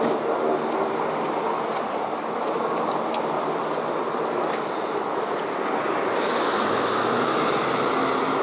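Sikorsky UH-60A Black Hawk helicopter flying at a distance, its rotor and turbines making a steady drone that grows louder and brighter from about six and a half seconds in. A few faint clicks in the first half.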